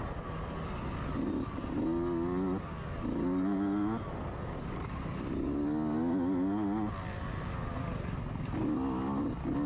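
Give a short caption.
Yamaha YZ125X two-stroke 125 cc dirt bike engine racing off-road, heard onboard: it revs up in rising climbs and drops off again over and over as the throttle is opened and closed.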